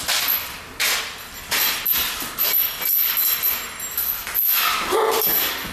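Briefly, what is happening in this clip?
Steel-frame mesh utility trailer being rolled on a concrete floor and tipped up on end.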